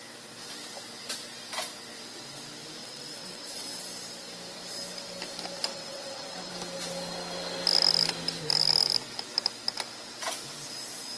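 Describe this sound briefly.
Metal parts of a PanaPress arbor press clicking and clinking as it is assembled by hand, over a steady shop hum.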